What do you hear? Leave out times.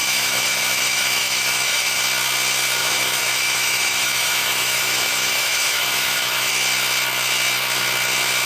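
A power tool worked in three short trigger bursts.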